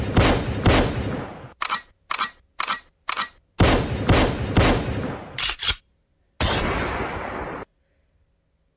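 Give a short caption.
Soundtrack of a CapCut template playing in the editor's preview: a series of loud, sharp hits, each dying away, in a stop-start rhythm.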